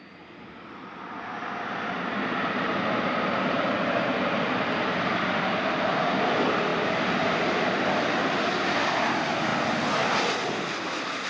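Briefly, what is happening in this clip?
F/A-18 Hornet's twin jet engines at full power on a takeoff run.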